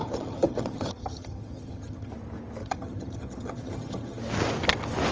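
Light clicks and scrapes of metal parts handled in a gloved hand as a bolt is fitted by hand into a truck door hinge, with a cluster of clicks about four and a half seconds in.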